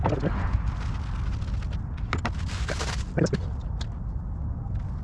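Handling noise from bicycle headset reassembly: a few light clicks and knocks as small parts and tools are picked up and set down on a wooden workbench, with a brief rustle about two and a half seconds in, over a steady low background rumble.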